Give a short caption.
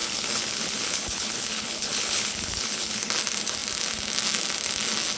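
Arc welding a bead on steel pipe: a steady crackling hiss from the arc.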